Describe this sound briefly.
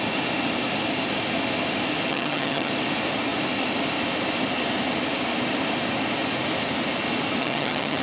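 Steady mechanical hum and hiss that holds even throughout, with no distinct events.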